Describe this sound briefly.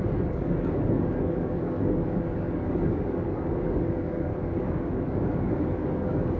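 Running noise heard aboard a 455-series express-type electric multiple unit cruising along the line: a steady rumble of wheels on rail with a constant hum underneath.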